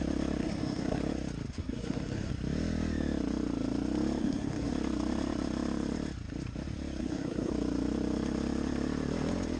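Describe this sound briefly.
Off-road motorcycle engine running steadily while riding, with occasional faint knocks and clatter.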